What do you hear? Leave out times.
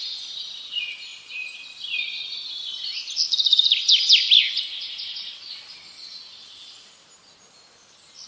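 A songbird singing.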